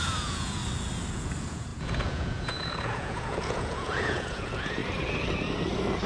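Electric motor of an Arrma Granite 3S RC monster truck: a high steady whine that slides down in pitch about half a second in, then whining that rises and falls in pitch as the truck speeds up and slows on the sand, over a steady noisy background.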